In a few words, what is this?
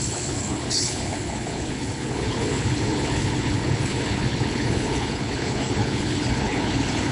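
freight train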